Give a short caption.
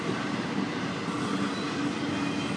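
Intermodal freight train cars (trailers on flatcars and double-stack well cars) running past steadily, their steel wheels rolling over the rails.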